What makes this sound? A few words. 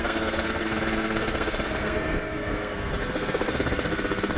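motorcycle exhaust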